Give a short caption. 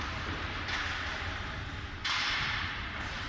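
Ice hockey play echoing in a rink: several sharp cracks of stick on puck and puck against the boards.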